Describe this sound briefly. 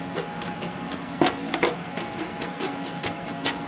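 Aviation snips cutting the thin sheet-metal edge of an engine valley pan.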